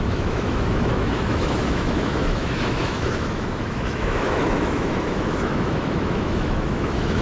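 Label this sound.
ocean waves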